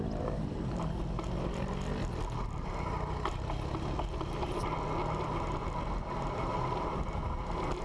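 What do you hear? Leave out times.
Wind and road noise on a bike-mounted action camera riding through city traffic, with motor vehicle engines running nearby.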